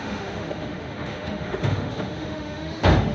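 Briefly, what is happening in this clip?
Side-loading garbage compactor truck at work.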